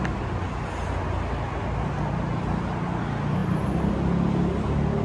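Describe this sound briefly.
Steady road traffic noise: a continuous rumble of passing cars.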